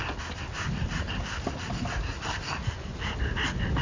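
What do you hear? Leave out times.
A young woman panting hard with open mouth, in quick ragged breaths.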